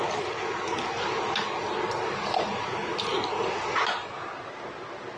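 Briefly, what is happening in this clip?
A ladle stirring cubed lamb through coconut milk and curry paste in a large pot: wet squelching and sloshing, with a few sharp knocks of the ladle against the pot.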